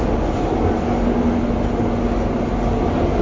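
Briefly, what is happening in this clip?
Running noise inside a Singapore MRT train carriage: a steady rumble with a hum that comes and goes.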